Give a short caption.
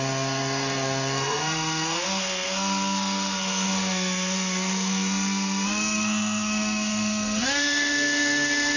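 Hand-built RC airboat's shrouded fan unit running on the bench.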